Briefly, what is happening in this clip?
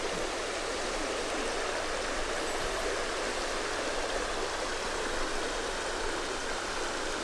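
The River Barle running shallow and fast over a stony bed: a steady rush of water over the riffles.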